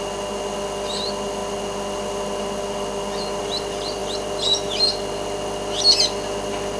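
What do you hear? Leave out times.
Brown-headed parrot giving short, clear whistles.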